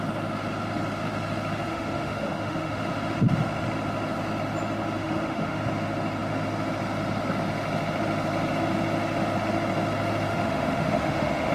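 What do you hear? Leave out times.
Small Mitsubishi crawler bulldozer's diesel engine running steadily with a high steady whine, growing louder as the machine drives closer through the grass.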